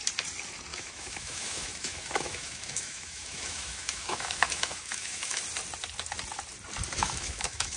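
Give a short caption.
Dry branches of an umbrella thorn acacia rustling and crackling as an African elephant browses in it and pulls the tree up with her trunk. The sound is a continual run of small snaps and crackles.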